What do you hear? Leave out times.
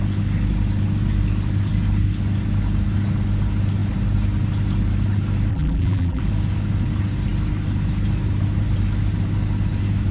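Aquarium filter pump humming steadily on a low, even note, with a faint wash of moving water.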